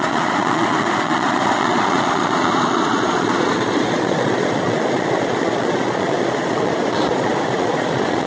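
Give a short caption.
Creek water rushing over a low-head concrete dam.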